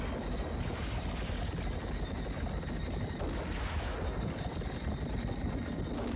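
Steady rumbling wind noise buffeting the phone's microphone in an open desert.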